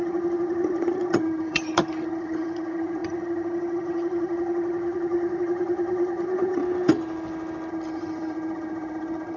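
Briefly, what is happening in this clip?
Small electric pitching machine's motor humming steadily.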